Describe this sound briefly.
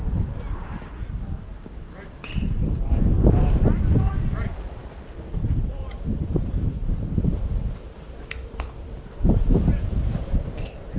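Indistinct voices with wind rumbling on the microphone in gusts, and two short sharp clicks late on.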